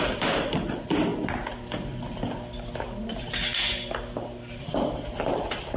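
Scattered soft taps and knocks of people and a dog moving about on rubber floor matting, the sharpest near the start and about a second in.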